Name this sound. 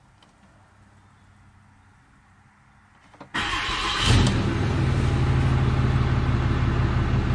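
diesel engine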